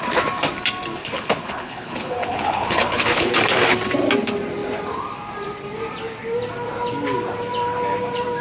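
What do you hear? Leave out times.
Domestic pigeons cooing.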